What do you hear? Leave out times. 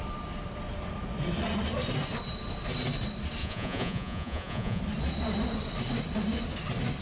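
A train running along the station tracks, its wheels rumbling and clattering over rail joints.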